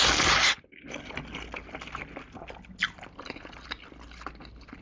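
A loud slurp of a mouthful of springy instant ramen noodles lasting under a second, then close-miked chewing: soft, wet, sticky smacks and clicks of the chewy noodles.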